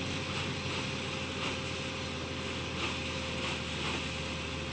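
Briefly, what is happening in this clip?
Borewell drilling rig running with a steady engine drone and a constant hum.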